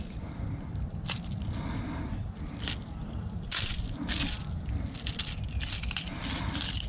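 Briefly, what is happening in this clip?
Close handling noise: irregular rustles, crunches and clicks.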